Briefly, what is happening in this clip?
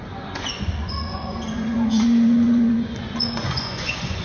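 Sports hall sounds: athletic shoes squeaking on the hardwood court, with scattered knocks and background voices echoing in the hall.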